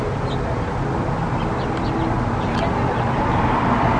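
Outdoor background: a steady low rumble with a few faint, short bird chirps scattered through it.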